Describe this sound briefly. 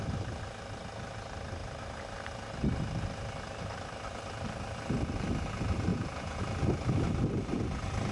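Ford Transit van's engine running at low speed as the van creeps forward.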